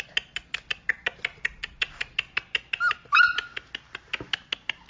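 White fluffy dogs and puppies on a tiled floor: a rapid, even run of short clicks, about six a second. A short yelp comes about three seconds in.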